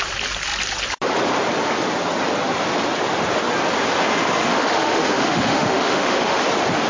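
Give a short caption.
Fountain water splashing steadily into its basin.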